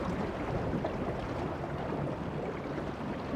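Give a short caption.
Water rushing and splashing along the hull of a small O'Day Osprey sailing dinghy running downwind through short, steep waves, with wind buffeting the microphone.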